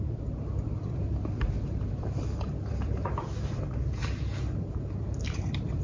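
A person chewing a mouthful of potato, with soft mouth sounds and a few faint clicks, over a steady low hum.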